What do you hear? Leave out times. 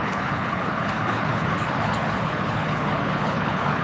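Steady motorway traffic: cars and trucks passing in a continuous rush of engine and tyre noise.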